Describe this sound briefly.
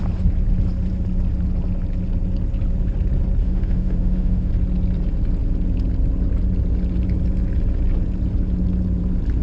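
Fishing boat's engine running steadily with a constant low hum.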